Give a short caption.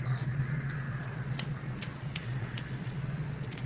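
Night insects chirring in a continuous, steady high-pitched drone, with a low hum underneath and scattered faint taps and rustles.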